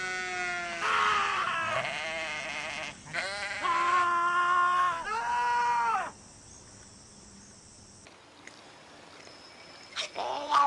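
Sheep bleating: three long, loud, human-sounding bleats one after another, after the tail of a falling animal call at the very start. After a short lull, a cat starts yowling near the end.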